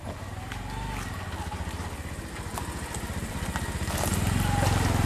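Auto-rickshaw engine running as the three-wheeler approaches, growing louder and loudest from about four seconds in.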